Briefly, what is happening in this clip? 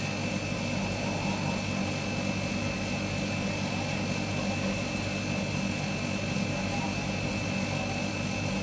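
A steady low machine hum made of several low tones together, with a faint thin whine above it.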